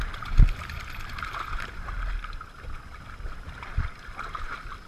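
Shallow lake water sloshing and splashing around two wading standard poodles, with a dull thump about half a second in and another near four seconds.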